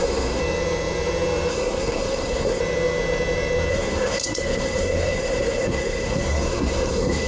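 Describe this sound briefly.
Steady hum with a faint high whine from a running HHO electrolysis rig and its battery charger.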